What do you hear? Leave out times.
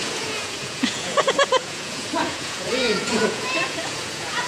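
Children's voices shouting and calling out in a swimming pool, over a steady rush of water pouring into the pool from artificial rock falls.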